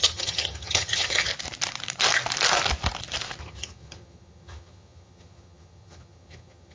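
Foil wrapper of a Panini Mosaic basketball card pack being torn open and crinkled for about three and a half seconds. Then faint clicks of the stack of cards being handled.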